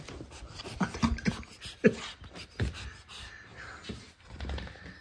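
A cat moving about in and climbing out of a cardboard box: irregular rustles, scrapes and light knocks against the cardboard, with a sharper knock about one and a half seconds in.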